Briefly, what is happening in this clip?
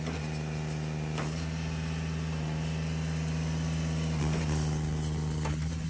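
Engine of an Eastonmade log splitter running steadily under load.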